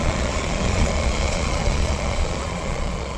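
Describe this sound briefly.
Oslo Metro MX3000 train running across a concrete bridge overhead.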